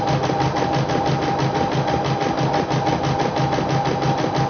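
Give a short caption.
CNY E960 embroidery machine stitching out an embroidery design in its hoop: a fast, even run of needle strokes over a steady motor hum.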